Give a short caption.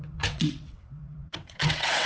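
Cordless power driver run in three short bursts on the bolts of a pit bike's front (countershaft) sprocket, with small metallic clicks and taps of handling the parts in between.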